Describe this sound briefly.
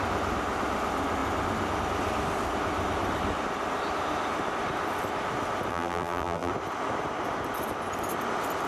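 Class 66 diesel locomotive, its two-stroke V12 engine running steadily as it slowly hauls a train of open freight wagons.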